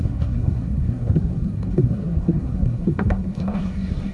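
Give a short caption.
Spinning reel cranked steadily as a hooked fish is reeled in from a boat, with a steady low hum underneath and occasional knocks of handling and of the rod against the boat.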